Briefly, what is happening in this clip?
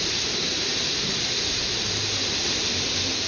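Steady hiss of compressed air driving optical fibres through a long plastic duct from a fibre-blowing machine.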